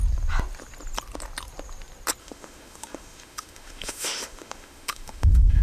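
Close-up eating sounds of a person biting and sucking soft, juicy melon flesh: wet mouth clicks and smacks scattered throughout, with a longer slurping bite about three and a half seconds in. A loud low rumble fills the first moment and returns about five seconds in.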